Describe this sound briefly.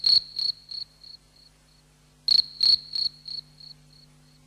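Recorded insect calls: high-pitched chirps in small groups, each group dying away.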